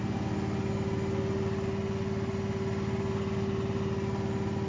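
1 HP milking machine's motor and vacuum pump running steadily while milking, a loud even hum with a steady tone.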